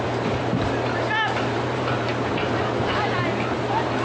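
A single short, high-pitched shout from a player on the soccer field, heard from a distance about one and a half seconds in, over a steady low hum and faint ticks from play.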